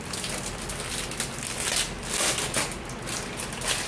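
Crinkling and crackling of a plastic sheet-mask packet being handled, a run of small irregular crackles with the loudest about two and a half seconds in.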